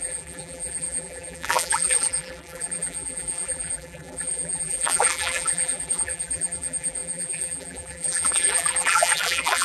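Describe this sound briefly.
Water splashing and trickling in several short bursts.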